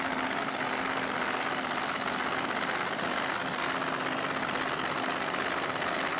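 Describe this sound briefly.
Dragster engine running in a static demonstration, extremely loud, so loud it hurts the ears.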